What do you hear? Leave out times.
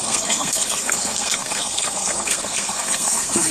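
Chicken curry bubbling at a boil in an iron kadai over a fire, with a steady wet simmer and scattered small pops and ticks.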